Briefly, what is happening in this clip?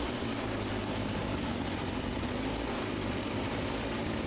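Modified Craftsman lawn tractor's four-horsepower Briggs & Stratton engine running hard under load while driving up hills, its pitch rising and falling repeatedly as the throttle and load change.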